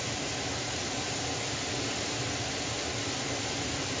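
Steady fan-like hum and hiss of a kitchen cooker hood running above a wok, with a faint click about four seconds in.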